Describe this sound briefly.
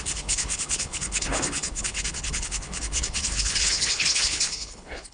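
Wet sandpaper rubbed by hand over the painted handle of an old steel tailor's scissor. It starts as separate scraping strokes.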